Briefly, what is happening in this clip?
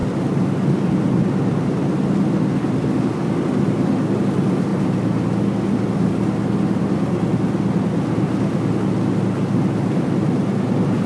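Diesel engines of a CityCat catamaran ferry running steadily under way: a constant low drone heard from the deck over a hiss of wind and water.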